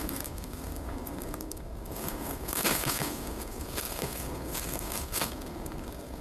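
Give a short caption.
Footsteps crunching through dry leaf litter, in a few uneven bursts.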